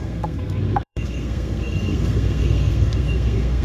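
A few sharp knocks of a cleaver chopping grilled pork on a wooden stump block in the first second. After a brief dropout comes a steady low rumble of street traffic with only an occasional knock.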